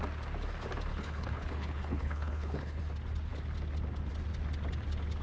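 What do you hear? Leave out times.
London black cab's diesel engine running with a steady low rumble as the taxi pulls up and idles.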